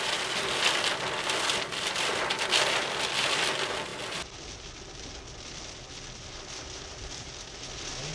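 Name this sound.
rain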